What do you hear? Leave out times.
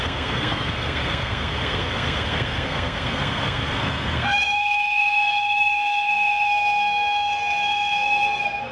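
Steady rumble of a station platform around an electric locomotive standing ready.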